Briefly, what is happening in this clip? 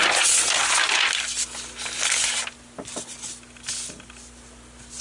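A large sheet of paper rustling as it is handled and laid flat on the work mat.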